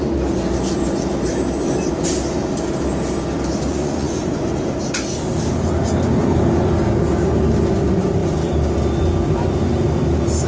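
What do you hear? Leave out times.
Cabin sound of a 2002 New Flyer D40LF transit bus under way: its Detroit Diesel Series 50 diesel engine and Allison transmission run with a steady low drone.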